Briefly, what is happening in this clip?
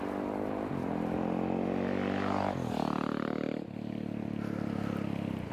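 Motor traffic on the highway beside the path: steady engine and tyre noise.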